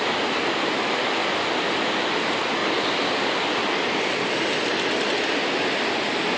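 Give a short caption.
Fast salmon river rushing past over rapids: a steady, even rush of flowing water.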